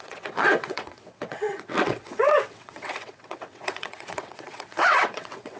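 Zipper being pulled around an overstuffed hard-shell suitcase, in short scraping tugs with a few brief strained grunts; a louder rasp a little after four and a half seconds in.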